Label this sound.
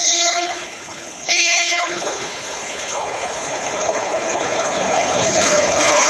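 train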